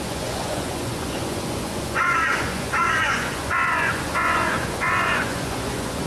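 A distant crow cawing five times in quick succession, the calls a little under a second apart, beginning about one and a half seconds in.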